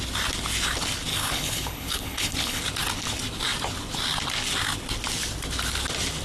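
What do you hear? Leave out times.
Whittling knife slicing shavings off a wooden block: a run of short, irregular cutting strokes as the sides are tapered from base to top, with a few sharper cuts standing out.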